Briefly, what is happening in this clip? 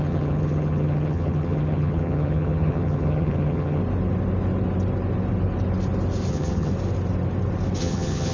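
Car engine hum and tyre-and-road noise heard inside the cabin while driving steadily along a road.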